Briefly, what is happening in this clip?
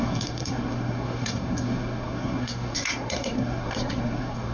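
Hard plastic clicks and taps from a children's toy makeup compact being handled as its clear hinged plastic lid is swung open and the palette trays are fingered.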